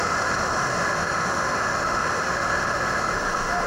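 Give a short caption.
Rotax 582 two-stroke engine and propeller of a Chinook Plus 2 ultralight, throttled back for landing and running with a steady drone, along with airflow noise. The drone eases slightly lower as the plane rolls out on the runway.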